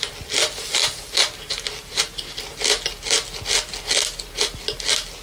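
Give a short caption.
A mouthful of chalk being chewed.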